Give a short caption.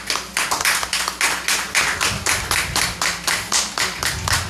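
Applause.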